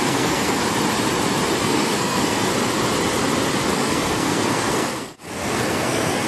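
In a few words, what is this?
rapids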